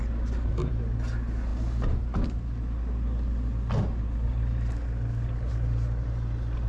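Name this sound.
cat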